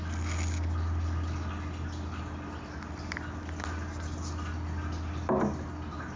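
Aerosol can of foam hissing briefly as it squirts out a dollop, followed by a sharp click about three and a half seconds in and a louder short knock near the end, over a low steady hum.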